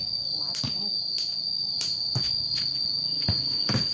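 Insects chirring in one steady high-pitched tone, with regular clicks about twice a second and a couple of louder thumps about three and a half seconds in as a ball is kicked on concrete.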